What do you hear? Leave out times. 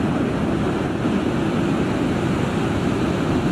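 Ocean surf breaking on the beach, a steady rushing noise.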